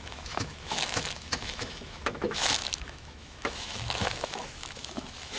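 Scattered light taps, knocks and rustles of a small tautog being handled and laid against the boat's gunwale to be measured, with a brief hiss now and then.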